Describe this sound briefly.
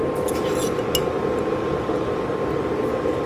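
Light metallic clinks of steel needle-nose pliers against the anvil.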